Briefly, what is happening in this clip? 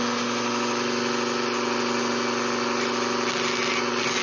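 A Dremel rotary tool with a cutoff wheel switches on and runs at a steady high speed.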